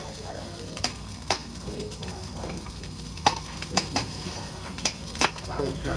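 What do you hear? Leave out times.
Fried rice and vegetables sizzling on a hibachi steel griddle, with a dozen or so sharp, irregular clacks of metal spatulas against the steel as the food is stirred.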